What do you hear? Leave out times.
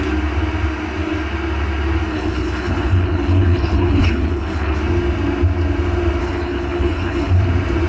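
Mini excavator's diesel engine running steadily under hydraulic load as the boom and arm move, a continuous low rumble with a few sharp clicks scattered through it.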